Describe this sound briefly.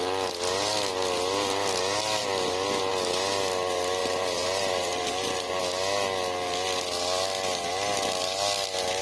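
Alpina Star 55DP petrol brushcutter mowing long grass, its small engine running near full throttle.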